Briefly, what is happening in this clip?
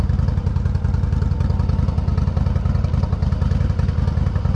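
Yamaha V Star V-twin cruiser engine idling steadily, a loud, even low rumble.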